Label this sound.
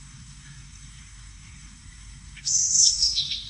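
songbird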